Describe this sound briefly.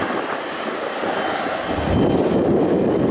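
Passenger aircraft engines running with a steady rushing noise and a faint high whine.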